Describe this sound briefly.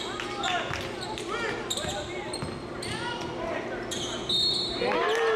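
Live basketball game sound in a large echoing gym: a ball dribbling and bouncing on the hardwood court, short sneaker squeaks, and players calling out. A steady low hum runs underneath.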